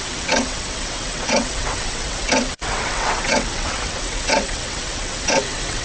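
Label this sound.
clock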